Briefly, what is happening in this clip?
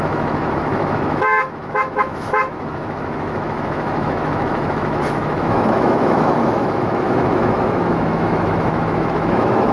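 Thomas Saf-T-Liner C2 school bus engine running steadily as the bus moves slowly forward.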